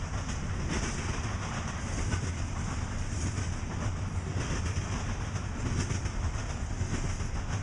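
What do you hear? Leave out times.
Double-stack intermodal train's loaded well cars rolling past, a steady rumble with wheels clacking over the rail joints.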